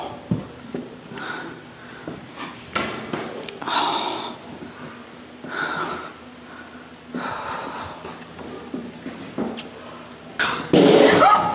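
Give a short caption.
Hushed human vocal sounds: whispering and breathing.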